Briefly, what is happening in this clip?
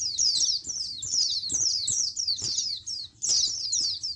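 A flock of white-eyes (pleci) chattering and singing together in a crowded cage: a dense, continuous twitter of rapid high-pitched chirps.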